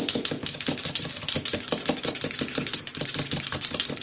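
Metal fork whisking an egg yolk in a small glass jar: rapid, even clinking of the fork against the glass.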